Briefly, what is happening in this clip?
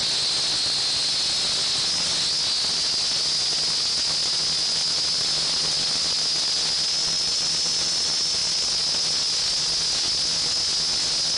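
UDI U818A-1 HD+ quadcopter's motors and propellers whining, picked up by the drone's own onboard camera: a loud, steady high whine over a hiss, with a lower hum underneath. The pitch dips briefly a few times.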